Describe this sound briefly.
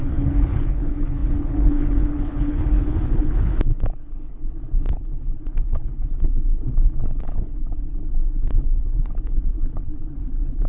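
Steady low rumble of wind and road noise on a camera riding on a moving bicycle.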